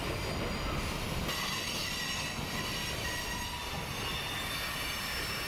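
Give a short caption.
Freight train of flatcars loaded with steel pipe rolling past close by: a steady rumble of steel wheels on the rails, with high-pitched wheel squeal running through it.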